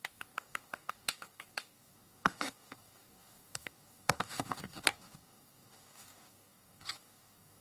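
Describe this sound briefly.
Painted wooden toy puzzle pieces knocking and scraping as they are lifted out of a wooden board and set down, a string of irregular clacks and clicks.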